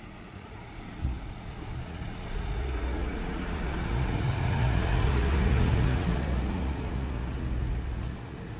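A car driving slowly past at close range: a low engine hum with tyre noise builds for several seconds, is loudest around the middle and fades away near the end. A short knock about a second in.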